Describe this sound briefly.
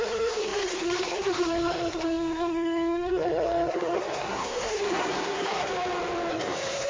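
Racing motorcycles passing at full throttle, very loud, the engine note dropping in pitch a few times as bikes go by.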